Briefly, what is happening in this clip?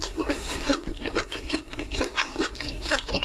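Close-miked eating sounds of octopus hot pot with chewy jjolmyeon noodles: wet chewing and lip smacking throughout.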